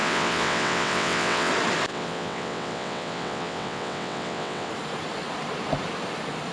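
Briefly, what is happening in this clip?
Shallow, rocky river rushing steadily as water spills over a line of stones in small rapids.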